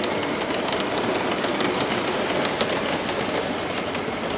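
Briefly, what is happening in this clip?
Garden-scale live-steam train behind a coal-fired Accucraft K28.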